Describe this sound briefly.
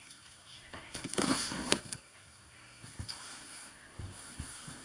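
Handling noise.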